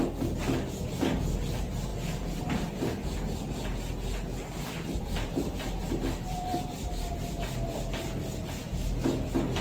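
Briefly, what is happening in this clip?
Whiteboard eraser rubbing across a whiteboard in faint, irregular wiping strokes as the board is wiped clean.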